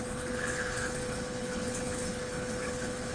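Steady background noise: an even hiss with a constant mid-pitched hum underneath, and no distinct event.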